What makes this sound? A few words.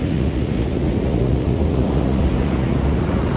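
ocean surf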